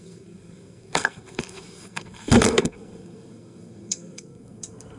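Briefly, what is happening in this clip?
Handling noise with a few sharp separate knocks, spread irregularly.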